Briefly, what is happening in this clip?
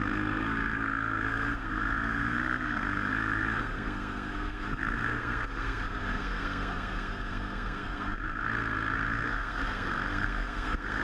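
Dirt bike engine running hard along a gravel trail.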